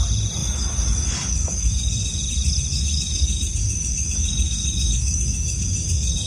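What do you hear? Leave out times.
Night insect chorus: a steady high-pitched ringing.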